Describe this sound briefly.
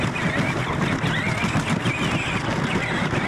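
Plastic wheels of a battery-powered John Deere Gator kids' ride-on crunching and crackling over dry leaves and twigs on a dirt trail, with the electric drive giving a wavering whine.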